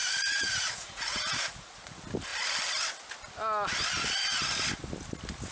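Electric drive motor of a toy RC snowmobile whining in four short bursts as the throttle is pulsed, the sled barely moving in the slush with its batteries probably nearly spent.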